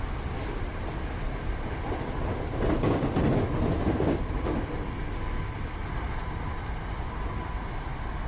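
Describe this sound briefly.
Hankyu 8000 series electric train running: a steady rumble of wheels on track.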